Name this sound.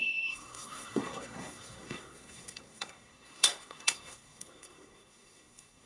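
multimeter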